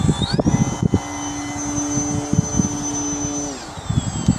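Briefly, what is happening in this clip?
Electric motor and propeller of a HobbyKing Tundra RC plane whining in flight.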